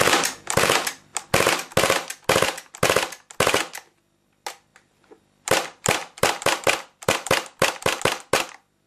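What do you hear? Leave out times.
Tanio Koba VP70 airsoft pistol with its shoulder stock fitted: handling clicks.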